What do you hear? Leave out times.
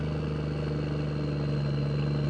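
A vehicle engine running steadily at low revs.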